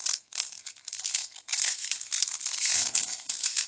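Foil trading-card pack wrapper crinkling and crackling as it is handled and torn open by hand, growing louder a little under halfway through.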